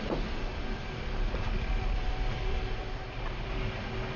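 Steady, low rumbling background noise with a faint hum in it, without distinct knocks or strokes.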